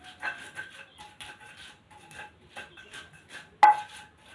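Pestle grinding and pounding garlic and spices in a cobek (mortar), giving irregular scraping knocks, with one sharp loud knock about three and a half seconds in.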